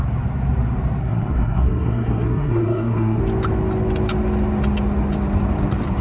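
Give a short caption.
Steady low rumble of an idling car engine heard from inside the cabin.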